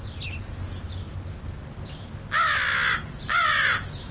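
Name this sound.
crow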